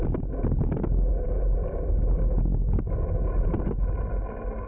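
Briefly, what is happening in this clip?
Riding noise from a bicycle-mounted camera on rough asphalt: heavy wind buffeting and road rumble, with repeated knocks as the bike goes over cracks.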